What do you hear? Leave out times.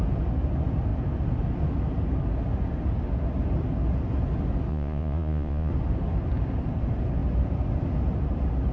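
Steady road and engine noise heard from inside a vehicle's cabin at freeway speed: a low rumble of tyres on pavement.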